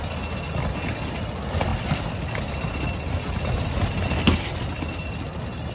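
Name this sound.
wind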